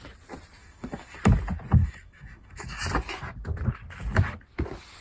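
Handling of a picture book while its page is turned: paper rustling and several knocks, the sharpest about one and a half seconds in, others near two and four and a half seconds.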